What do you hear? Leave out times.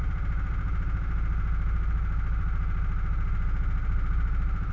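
Racing kart engine idling steadily with the kart standing still.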